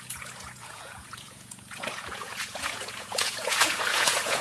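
Splashing and sloshing of shallow muddy stream water as a person wades through it with hands in the water, in irregular strokes that grow louder over the last second and a half.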